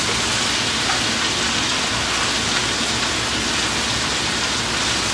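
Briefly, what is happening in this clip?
Kale and chopped vegetables sizzling steadily in a frying pan as they cook down, with faint clicks of a utensil stirring now and then.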